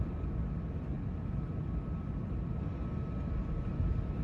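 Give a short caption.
Airbus A321neo cabin noise while the jet moves on the ground: a steady low rumble with faint steady hum tones and a few light clicks and knocks.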